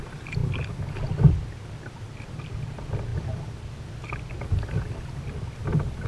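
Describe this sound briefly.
Kayak being paddled across calm water: soft, irregular paddle splashes and water lapping against the hull over a steady low rumble.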